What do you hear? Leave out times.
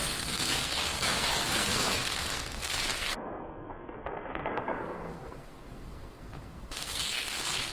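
Masking paper and plastic sheeting crinkling and tearing as they are peeled off freshly painted panels, with masking tape ripping free.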